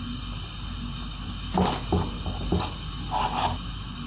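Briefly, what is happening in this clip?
Metal spoon stirring flour and water into a thin batter in a ceramic bowl.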